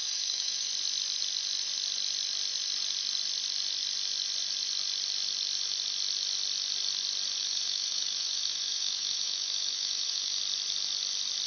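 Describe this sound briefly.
Milling-machine spindle turning a 6-inch three-jaw chuck at speed, used as a CNC lathe: a steady high-pitched whine with a hiss.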